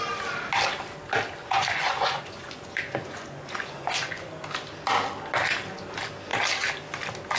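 A fork knocking and scraping against a plastic bowl while it mixes chunks of chicken in a thick yogurt-and-spice marinade, with irregular clicks and wet squelches, the sharpest about five seconds in. Near the start there is a brief high-pitched sound about a second long.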